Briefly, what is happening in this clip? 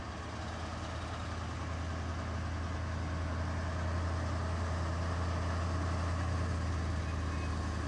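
British Railways Class 03 diesel shunter running as it approaches with a train of coaches, its engine note growing steadily louder.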